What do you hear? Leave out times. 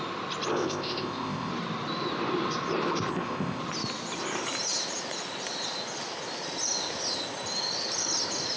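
Outdoor ambience with birds chirping in the background.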